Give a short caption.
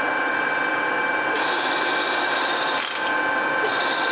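Toolmex engine lathe running with its gear train engaged, a steady mechanical drone with a high steady whine on top.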